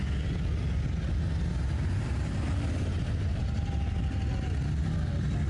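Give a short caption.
Many motorcycle engines rumbling together as a parade of bikes rides past, some rising and falling in pitch as riders open the throttle.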